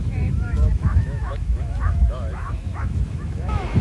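Many short calls rising and falling in pitch, in quick succession, over a low rumble of wind on the microphone.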